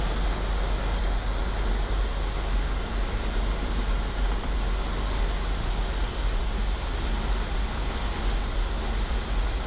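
Engine of a 1984 Chevrolet motorhome running steadily, heard from inside the cab with its engine cover off.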